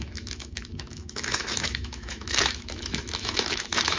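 Plastic snack wrapper crinkling in irregular bursts as it is handled and opened, loudest near the end.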